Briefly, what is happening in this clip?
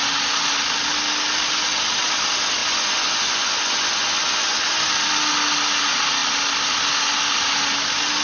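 Bench-clamped Black & Decker corded electric drill running steadily with an epoxy-resin piece pressed against its spinning pad, a constant motor whine under a rubbing hiss, the motor note dipping slightly now and then. This is the polishing stage of the resin.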